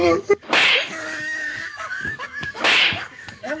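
Two sharp whip-like cracks about two seconds apart, each dying away quickly, with a man's voice in between.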